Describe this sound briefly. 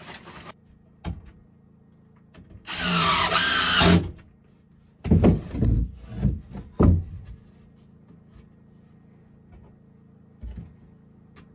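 Carpentry work: scattered knocks and thuds of wood and tools being handled, with several short runs of a power tool, likely a drill.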